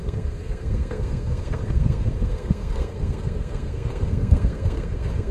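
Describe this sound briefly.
Wind buffeting the microphone of a camera on a moving bicycle, a fluctuating low rumble.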